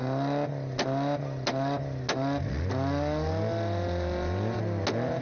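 A Volkswagen Mk2's engine is revved hard over and over, its pitch sweeping up and falling back, with one long climbing rev in the middle. Sharp exhaust bangs crack from the tailpipe about five times, four in the first half and one near the end.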